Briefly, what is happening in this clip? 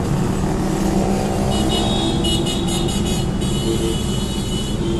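Road traffic at a busy junction: car engines running and cars passing in a steady rumble.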